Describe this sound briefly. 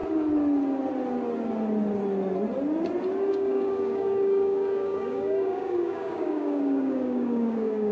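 Civil-defence air-raid sirens sounding a warning.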